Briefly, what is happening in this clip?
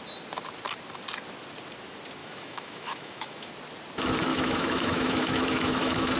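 Light metallic clicks and rattles of a bucktail spinner's hooks and blade being handled while a fish is unhooked.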